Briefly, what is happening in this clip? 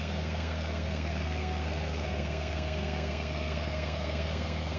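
Sonalika 750 tractor's diesel engine running steadily under heavy load as it drags a 22-disc harrow, an even low drone with no change in pitch.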